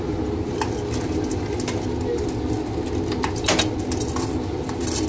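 Ringneck doves cooing low and steadily, with a few sharp clicks, the loudest about three and a half seconds in.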